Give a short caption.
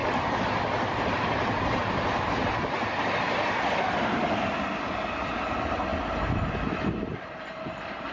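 Coaches of an Amrit Bharat Express passing close at speed: a loud, steady rush of wheel-on-rail and air noise.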